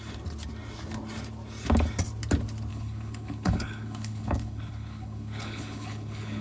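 Handling noise as a plastic strainer is screwed by hand onto a 12-volt RV water pump: a few sharp plastic clicks and knocks, the loudest about one and a half seconds in, over a steady low hum.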